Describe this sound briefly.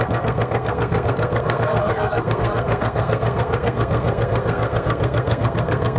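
A motorboat's engine running steadily under way, heard close on board as a fast, even, pulsing beat.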